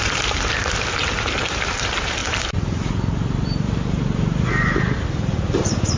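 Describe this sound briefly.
Masala-coated mushroom pieces deep-frying in hot oil in a clay pot: dense sizzling with many crackling pops.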